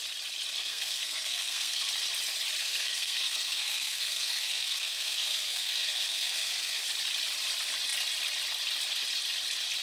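Chicken wings sizzling steadily as they shallow-fry in oil in a wok, while the pieces are turned over with chopsticks.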